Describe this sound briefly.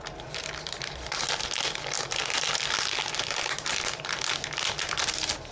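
Thin plastic sticker packet being opened and handled, crinkling and rustling in irregular crackling bursts.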